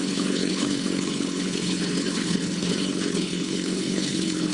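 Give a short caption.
BMW S1000RR's inline-four engine idling steadily through an Akrapovic exhaust, just after start-up.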